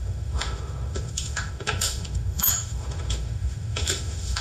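Allen key turning a short screw into a throttle-body adapter plate: scattered small metal clicks and taps, the sharpest a ringing clink about two and a half seconds in.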